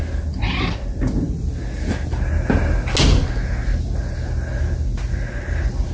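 Scattered knocks and clicks, with one sharp knock a little past halfway that is the loudest sound, and a brief pitched sound right at the start.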